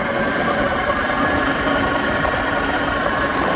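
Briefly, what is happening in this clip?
Zero FX electric motorcycle riding over a rough dirt trail: a faint motor whine rising and falling gently with speed over the noise of the tyres and suspension on the bumpy ground.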